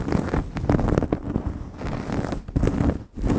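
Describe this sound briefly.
Long fingernails scratching and rubbing fast through hair against the scalp: dense rustling and scratching in bursts, cut by several short, abrupt silences.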